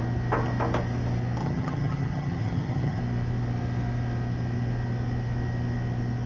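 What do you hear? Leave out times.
A steady low hum of room equipment or ventilation.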